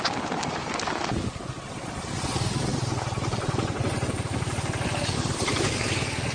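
Motorcycle engine running steadily while riding, with wind buffeting the microphone. It gets louder about one and a half seconds in.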